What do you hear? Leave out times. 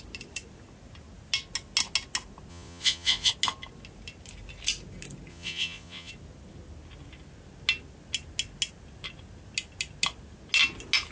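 Two metal 9 mm pistol magazines for a Springfield Echelon being handled, giving irregular light clicks and taps as they knock against each other and against the fingers.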